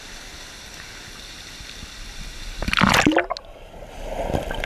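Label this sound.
splash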